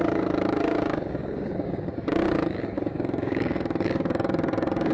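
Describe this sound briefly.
Motocross bike engine heard from the rider's helmet, revving hard and backing off again and again as it shifts through the gears, with wind rushing over the microphone.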